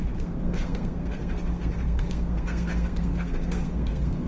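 Stylus scratching across a drawing tablet in short, irregular strokes as words are handwritten.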